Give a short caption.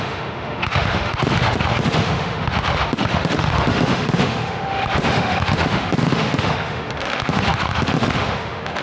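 Fireworks display: a dense barrage of aerial shell bursts and bangs.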